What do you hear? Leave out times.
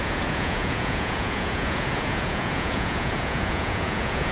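White water of a river pouring down a rocky gorge: a steady, unbroken rush of water.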